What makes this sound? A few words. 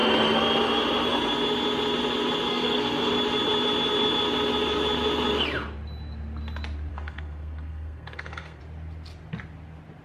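coffee grinder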